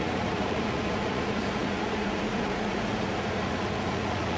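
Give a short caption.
Steady machine hum, a low buzz with an even hiss over it, unchanging throughout.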